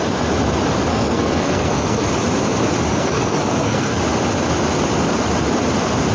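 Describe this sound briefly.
A shallow rocky creek running over stones, a steady, even rush of water.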